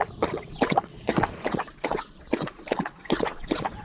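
A thirsty livestock guardian dog lapping water, a quick, uneven run of wet laps, about four a second.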